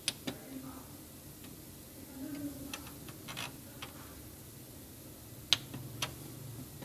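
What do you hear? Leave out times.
Plastic buttons on a printer's control panel clicking as they are pressed: several separate sharp clicks.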